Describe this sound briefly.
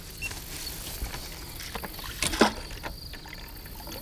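Water splashing and sloshing as a hooked carp is played close to the bank.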